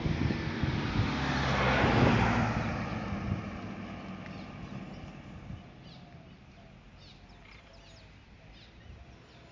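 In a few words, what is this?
vehicle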